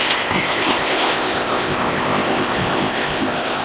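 Sea water washing against shoreline rocks: a steady rush of surf.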